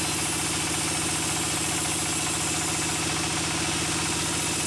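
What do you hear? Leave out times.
Sawmill band saw running steadily as its blade rips lengthwise through a pine log: a continuous, unbroken machine hum with the noise of the cut over it.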